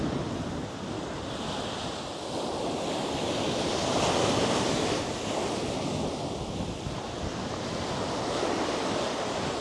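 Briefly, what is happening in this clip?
Ocean surf breaking and washing up onto a sandy beach.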